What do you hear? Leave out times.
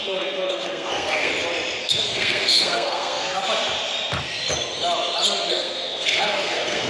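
Handballs bouncing and thudding on the wooden floor of a sports hall during shooting practice at a goalkeeper, with voices calling throughout.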